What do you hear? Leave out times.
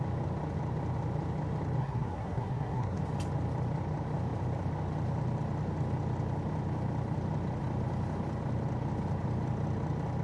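The Detroit Diesel Series 60 inline-six diesel of a 2002 MCI D4000 coach running at a steady, unchanging speed, heard from inside the bus with a deep drone.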